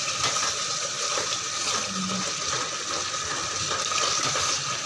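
Creamy chicken curry simmering in a non-stick pan just after cream is added: a steady bubbling hiss with a few soft spatula strokes as it is stirred.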